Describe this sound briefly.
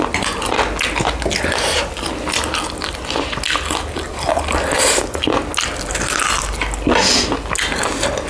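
Close-miked mouth sounds of eating fried chicken wings: crunchy bites and chewing as a dense, irregular run of clicks and crackles.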